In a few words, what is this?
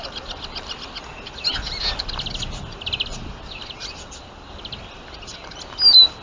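finch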